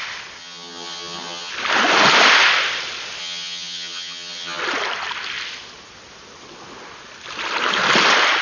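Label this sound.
ocean waves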